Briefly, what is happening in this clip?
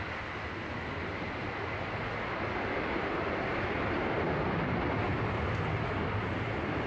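Boeing 767-300ER's General Electric CF6 turbofans running at high thrust during the takeoff roll: a steady jet roar with a faint high fan whine, growing gradually louder.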